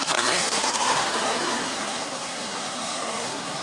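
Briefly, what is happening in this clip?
Wind rush and tyre spray from a Kawasaki Z1000SX at motorway speed on a wet road, with the engine humming steadily underneath.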